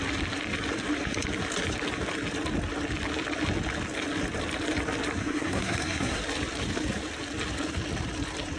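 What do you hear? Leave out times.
Mountain bike riding: steady rolling noise of the tyres with wind on the microphone, and frequent small clicks and rattles from the bike over the rough surface.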